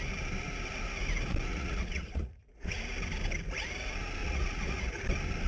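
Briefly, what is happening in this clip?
Onboard sound of an electric Traxxas Slash RC short-course truck racing on dirt: a high motor and gear whine over tyre and chassis rumble.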